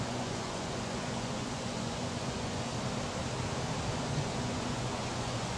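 A steady, even hiss of noise with a faint low hum underneath, unchanging throughout, with no distinct events.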